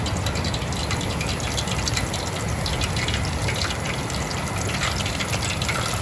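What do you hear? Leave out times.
Floured fish pieces deep-frying in oil in an enamel pot on a camp stove: a steady sizzle with constant fine crackling.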